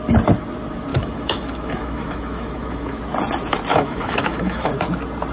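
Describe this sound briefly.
Cardboard snack-bar box being handled and opened by hand.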